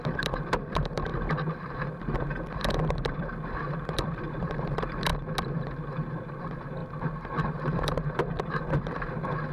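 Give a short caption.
Fat bike's wide front tyre rolling over snow, a steady drone broken by frequent sharp clicks and knocks as the bike jolts over the bumpy surface.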